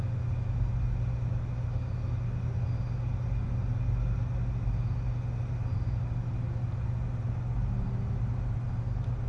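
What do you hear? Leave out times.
Steady low hum over an even background hiss.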